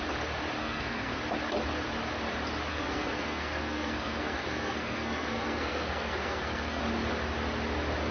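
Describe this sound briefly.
Canon Pixma PRO-200 inkjet printer starting up after power-on: a low steady motor hum as the print-head carriage initializes.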